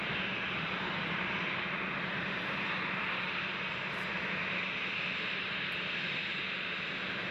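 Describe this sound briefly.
Airbus A320-214's twin CFM56-5B turbofan engines running at low taxi power, a steady jet engine noise, as the airliner rolls slowly after landing.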